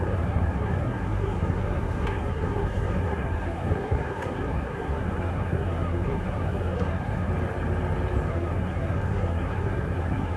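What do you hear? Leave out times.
Gorenje WA73161 washing machine with a brushless inverter motor running during a test wash: a steady hum with an even motor whine that holds a constant pitch.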